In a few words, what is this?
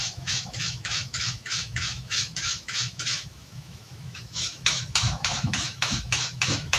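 knife sharpener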